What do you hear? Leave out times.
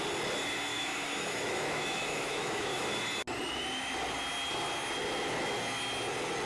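Electric hand mixer running at speed, its beaters whisking butter cake batter in a metal bowl: a loud, steady motor whine.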